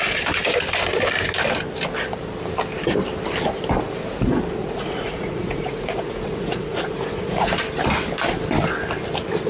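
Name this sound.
kittens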